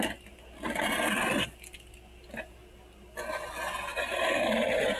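Cardboard shipping box being cut open with a utility knife: a click, then two scraping strokes across the cardboard and packing tape, the second longer and louder.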